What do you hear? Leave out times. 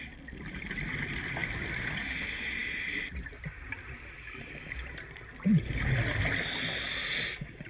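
Scuba regulator breathing underwater.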